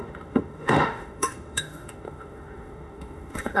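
A plate and fork being handled and set down on a table: a handful of short clinks and knocks in the first two seconds, the loudest about a second in.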